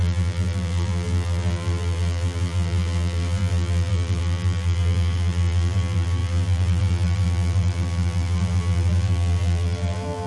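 A 2006 Jeep Wrangler Unlimited's 4.0-litre straight-six engine running at a steady idle, a constant low hum with no change in revs.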